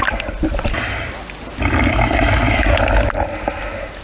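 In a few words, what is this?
water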